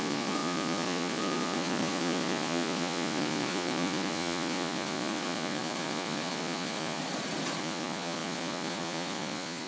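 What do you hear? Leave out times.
Heavy engines of a street sweeper and garbage truck running steadily under load while the sweeper's raised hopper dumps into the truck.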